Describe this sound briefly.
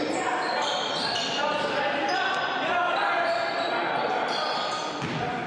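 Sounds of a basketball game on a hardwood court in a large echoing gym: the ball bouncing as it is dribbled, with indistinct voices of players and onlookers calling out throughout.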